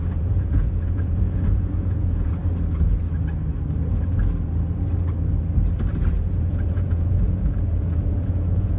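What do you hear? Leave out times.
Steady low drone of an RV's engine and tyres on the road, heard from inside the cab while cruising at highway speed, with a few faint ticks.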